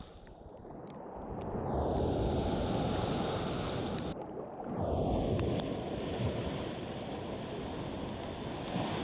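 Powerful sea waves breaking and churning in the shallows, heard from a camera held at the waterline. Three times a wave washes over the camera and the sound goes suddenly muffled, then slowly clears.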